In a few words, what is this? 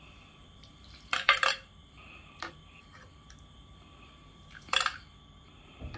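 ladle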